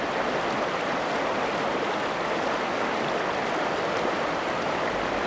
river, Stream sound
Zoom H2n MS+XY
Jinfeng Township, 東64鄉道, 3 April